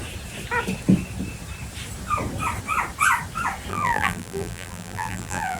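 Newborn Pomsky puppies giving a quick run of faint, high squeaks and whimpers while nursing, then a few more. A single brief knock comes about half a second in.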